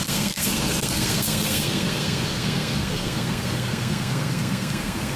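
Steady low outdoor background rumble, like distant traffic. A couple of light clicks from the diploma folder being handled come about half a second and half a second in.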